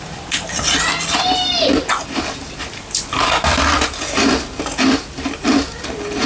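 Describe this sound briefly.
Ice nuggets bitten and chewed close to a microphone.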